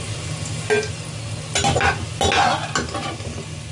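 Onions frying in hot oil in a pressure cooker, a steady faint sizzle, as a steel perforated skimmer scoops them out. The skimmer knocks sharply against metal about five times between one and three seconds in.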